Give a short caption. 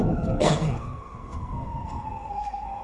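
Emergency vehicle siren wailing.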